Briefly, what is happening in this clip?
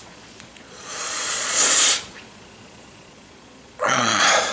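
A man breathing hard through his mouth against the burn of capsaicin extract.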